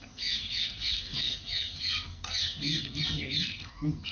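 Babbler calling: a run of short, squeaky calls that fall in pitch, about three a second.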